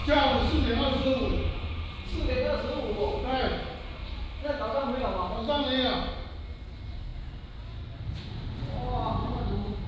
Tongluo Station, 苗栗縣銅鑼鄉 - walking in the Station
From the station platform to export direction